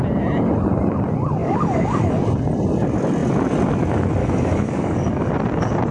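Wind rushing over the microphone with road and engine noise from a moving motor scooter. About a second in, a short siren-like tone warbles down and up three times.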